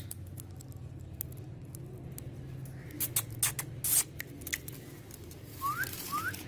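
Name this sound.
parrot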